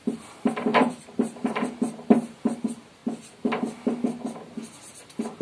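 Dry-erase marker writing on a whiteboard: a run of short, irregular strokes with brief gaps between them.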